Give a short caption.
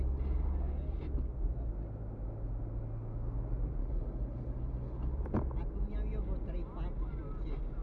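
Car engine and road noise heard from inside the cabin while driving: a steady low rumble that rises and falls a few times as the car speeds up and slows down.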